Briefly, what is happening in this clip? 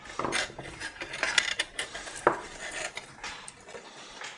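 Cables and plastic connectors being handled inside a metal 3D-printer control box: scattered sharp clicks and knocks.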